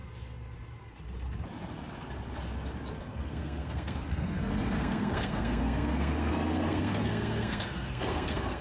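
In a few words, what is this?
garbage truck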